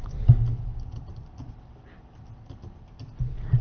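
Typing on a computer keyboard: a run of quick keystroke clicks, thinning out after the first couple of seconds, with one louder low thump about half a second in.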